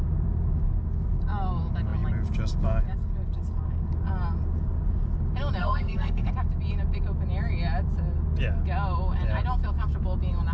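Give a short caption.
Honda Civic Type R's turbocharged four-cylinder engine and tyres heard from inside the cabin while cruising: a steady low drone with no revving, and voices talking over it.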